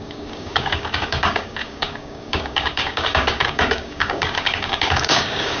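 Typing on a computer keyboard: an irregular run of quick key clicks starting about a second in and stopping shortly before the end.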